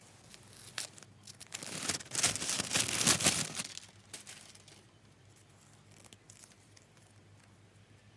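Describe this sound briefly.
Wrapping being torn and crinkled off a rolled poster.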